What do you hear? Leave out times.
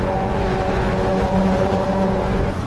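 City street traffic: vehicle engines running with steady hum and road noise. The sound changes abruptly several times where separate clips are joined.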